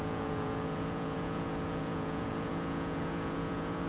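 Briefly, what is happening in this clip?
Supercharged, fuel-injected 427 Chevy big-block V8 of a Grand National V-drive race boat running flat out, heard on board.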